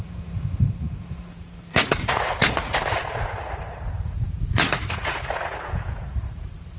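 Three shotgun shots at passing doves and wood pigeons. Two come in quick succession about one and a half seconds in, and a third about two seconds later; each is followed by a long echo that rolls away.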